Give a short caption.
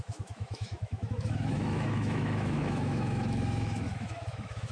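Motorcycle engine of a passenger tricycle (motorcycle with sidecar) running with a fast, even putter, heard from the sidecar.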